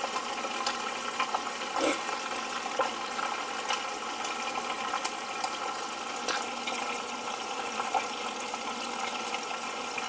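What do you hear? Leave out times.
Pieces of meat frying in shallow oil in a frying pan: a steady sizzle with frequent small pops and crackles.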